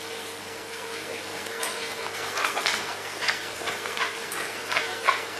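Bearded collie playing on a tiled floor, making a string of short, soft sounds, two or three a second, from about one and a half seconds in. A faint steady hum runs underneath.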